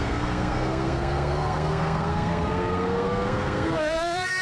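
Ducati Streetfighter V4S's V4 engine accelerating hard under full throttle, its pitch climbing steadily for about four seconds. Near the end the pitch drops sharply as the bike shifts up a gear, then starts climbing again.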